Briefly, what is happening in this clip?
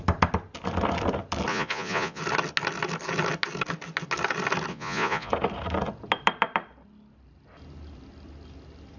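Wooden pestle grinding sesame seeds in a grooved ceramic mortar.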